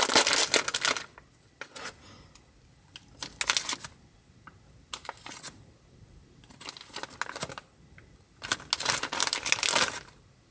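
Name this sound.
plastic packaging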